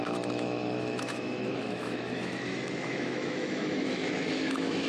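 A steady engine drone with an even hum, its hiss building and growing a little louder in the last couple of seconds, with a few faint clicks.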